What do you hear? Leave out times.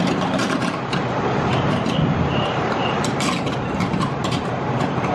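An engine running steadily, with scattered sharp knocks and clicks over it and voices in the background.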